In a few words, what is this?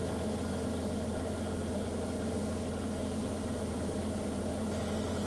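airplane engine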